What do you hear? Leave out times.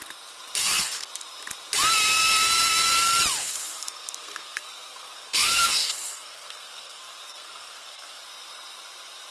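Personal blender pulsing a cup of green herbs for pesto.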